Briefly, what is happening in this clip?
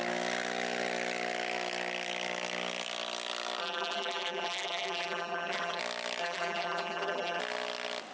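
ATV (four-wheeler) engine under hard load pulling a weight-transfer sled.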